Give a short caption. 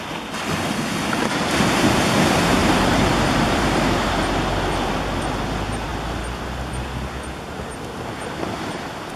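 Small ocean wave breaking and washing up the shore.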